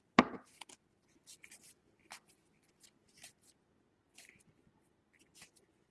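Baseball trading cards being flipped through by hand, the card stock sliding and flicking off the stack in a string of short, soft brushing sounds, with one sharper snap about half a second in.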